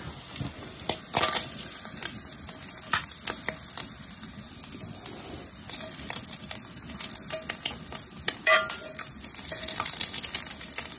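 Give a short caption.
Eggs frying in hot oil in a cast iron skillet: a steady, crackling sizzle.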